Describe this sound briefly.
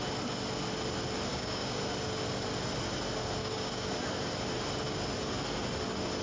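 Steady hum of an underground metro station's ventilation and machinery, an even drone with several held tones that does not rise or fall.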